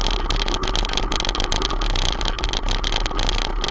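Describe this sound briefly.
Steady wind buffeting on a handlebar-mounted camera's microphone, with a strong low rumble, mixed with the crunch and rattle of bicycle tyres rolling over a gravel track.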